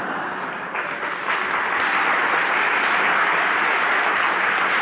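Audience applauding, the clapping swelling over the first second or two and then holding steady.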